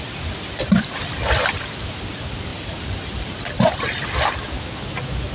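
Two orange-sized balls of groundbait thrown into a canal, each landing with a single sharp plop and a short splash, about three seconds apart.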